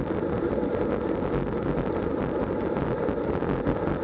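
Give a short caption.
Steady wind rush on an action camera's microphone, mixed with tyre and road noise, from a road bike riding in a group at about 35 to 40 km/h.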